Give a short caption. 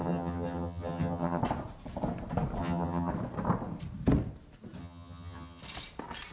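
A herd of young goats clattering on hooves down a concrete passage and into a pen, with metal gates and pen barriers rattling and knocking.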